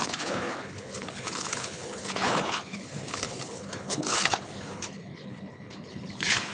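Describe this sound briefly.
Dry, gritty red dirt being crumbled and sifted by hand in a tub: uneven crunching and rustling of grains, handful after handful.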